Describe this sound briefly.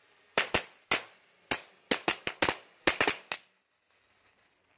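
Funke Star Kids, a small category F1 firework fountain, hissing as it burns.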